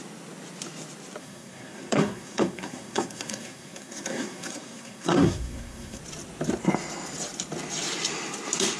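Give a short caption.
Knocks and clicks of taped-together acrylic box panels being handled and turned over.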